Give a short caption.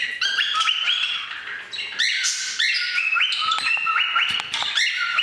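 A pet cockatiel and budgie chirping and singing together.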